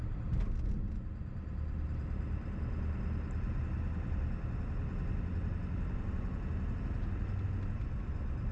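1997 Ford F-350's 7.3-litre Power Stroke turbo diesel V8 running steadily while the truck drives along, heard from inside the cab.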